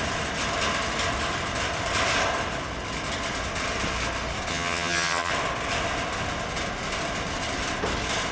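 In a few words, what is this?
machinery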